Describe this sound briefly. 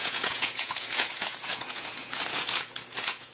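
Plastic shrink-wrap film crinkling and crackling as it is peeled and handled off a Blu-ray case.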